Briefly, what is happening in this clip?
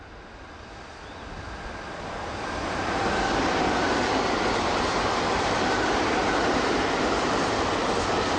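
Nankai 7100 series and 10000 series coupled limited express electric train passing through a station at about 86 km/h without stopping.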